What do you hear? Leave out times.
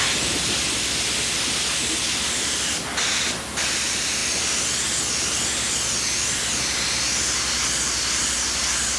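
Airbrush spraying paint onto canvas.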